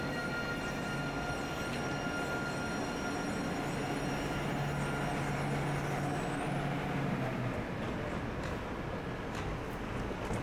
Tours, France - Tram into the main street
Into the main commercial street of Tours, tramway are passing by during a quiet morning. This tramway sound is specific to Tours city. It's not the same elsewhere.